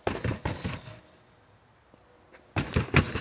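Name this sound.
interval timer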